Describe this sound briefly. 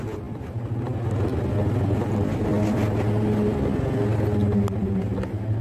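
Motorcycle engine running steadily while riding, with road and wind noise.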